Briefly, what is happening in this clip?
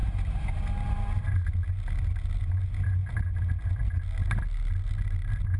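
Car engine heard from inside the cabin under sustained acceleration.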